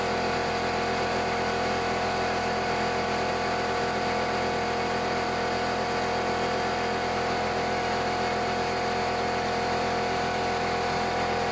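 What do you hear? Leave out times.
An 800 W CNC router spindle runs a 0.093-inch four-flute end mill at 20,000 rpm, facing off a round 6061 aluminium bar. The cut gives a steady whine that does not change.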